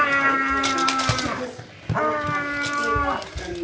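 A voice making two long, steady held calls, like a play animal noise: the first lasts about a second and a half, the second, after a short gap, just over a second.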